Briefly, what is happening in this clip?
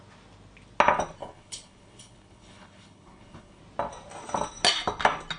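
Kitchenware being handled: a steel pot, a ceramic bowl and a rice cooker's lid knocking and clinking.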